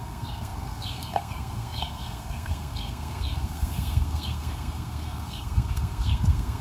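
A small bird chirping in short, falling calls, about one or two a second, over a low outdoor rumble that grows louder near the end; a single sharp click comes just before the end.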